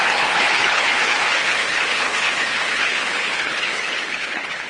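Arena audience applauding, the applause slowly dying away and fading out near the end.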